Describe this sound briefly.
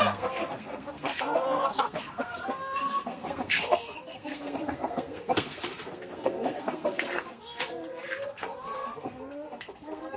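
A flock of Rainbow Rooster chickens clucking and calling continuously, with many short overlapping calls and frequent sharp clicks.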